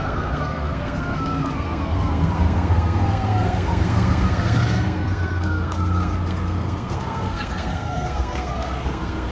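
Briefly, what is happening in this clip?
Emergency vehicle sirens wailing, two overlapping sweeps: one pitch rising quickly and the other falling slowly, again and again. Beneath them a steady low engine rumble.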